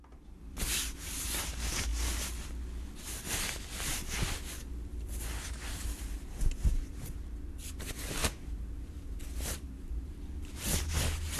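Clothing rustling: irregular swishes and brushes of fabric moving, one after another, over a low rumble.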